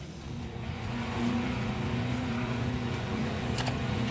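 Off-road 4x4's engine running, getting louder about a second in, with a single sharp click near the end.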